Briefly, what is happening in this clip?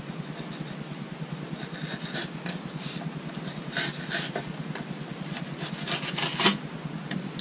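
Fillet knife slicing and scraping through a perch on a wooden cutting board.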